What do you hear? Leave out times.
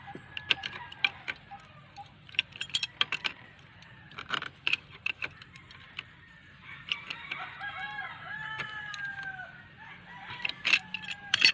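Roosters crowing several times, each call rising and falling. Between and under the crows come sharp metallic clicks and knocks from a pipe wrench working the water meter's threaded fittings.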